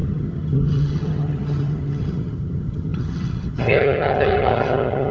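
A steady low machinery hum inside a ship's steel ballast tank. About three and a half seconds in, a voice calls out and holds for nearly two seconds.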